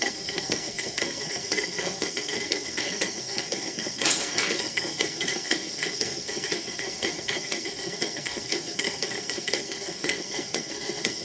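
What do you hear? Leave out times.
A twin model steam plant running on live steam, a hypocycloidal (Cyclope) engine and a Vulcan beam engine: a steady hiss of steam with fast, even mechanical clatter from the running engines. A few sharper clicks come along the way.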